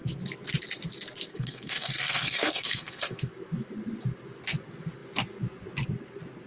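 Plastic-foil trading-card pack wrapper being torn and crinkled, loudest about one and a half to two and a half seconds in, followed by a few sharp light clicks and snaps of cards being handled.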